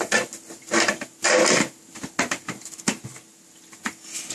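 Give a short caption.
Plastic top of a frog-shaped humidifier being handled.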